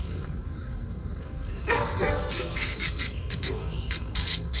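A dog barks twice about two seconds in, over a high pulsing insect trill. Then come several light clicks as hand tools work on the rusty trailing-arm bearing parts.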